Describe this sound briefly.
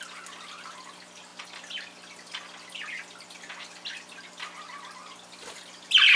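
Budgerigars chattering softly with scattered short chirps.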